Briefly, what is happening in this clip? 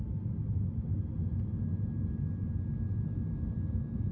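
Airbus A320 jet engines heard inside the cabin from a window seat.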